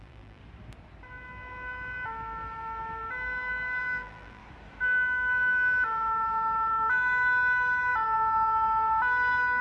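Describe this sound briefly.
City traffic noise with two brief cuts.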